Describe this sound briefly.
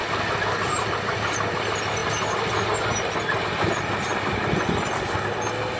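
Small crawler bulldozer's diesel engine running steadily as the dozer pushes rocky soil.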